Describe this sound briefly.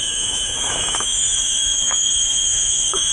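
Insect chorus: a steady, high-pitched drone at several pitches at once.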